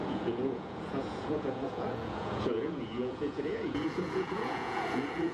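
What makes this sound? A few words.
race car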